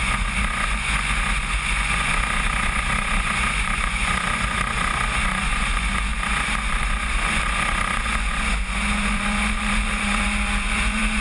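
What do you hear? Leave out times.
Onboard sound of a large RC Cessna 185 float plane's electric motor and propeller in flight, a steady drone over the rush of air.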